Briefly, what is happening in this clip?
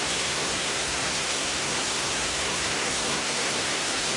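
Steady rushing of a large waterfall.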